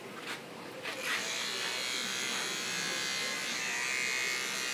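Electric hair clippers switched on about a second in, then running steadily as they trim hair.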